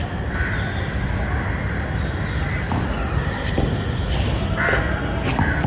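Wooden cricket bat striking a tennis ball near the end, one sharp crack just after a softer knock of the ball pitching. Birds cawing in the background.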